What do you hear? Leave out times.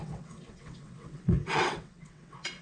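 Metal spatula working a slice of shepherd's pie out of a cast iron skillet and onto a plate: soft scraping and shuffling.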